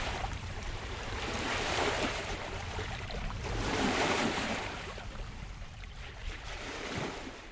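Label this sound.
surf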